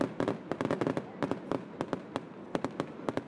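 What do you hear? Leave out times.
Fireworks display.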